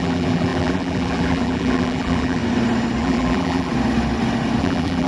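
Large crawler bulldozer's diesel engine running steadily with a constant droning hum, cutting off suddenly at the end.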